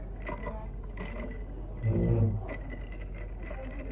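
Short clicks and scrapes of ice in a tall glass of iced latte as it is handled and stirred with a straw, over café background hum, with a brief low hum about halfway through.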